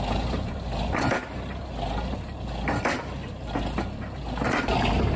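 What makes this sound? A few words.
post driver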